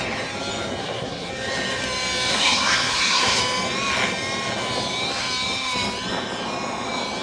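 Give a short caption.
Radio-controlled model aircraft engine buzzing as the plane flies around, its pitch repeatedly rising and falling as it passes.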